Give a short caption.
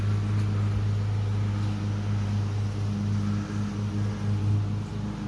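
Steady low machine hum, like a motor or fan running without a break.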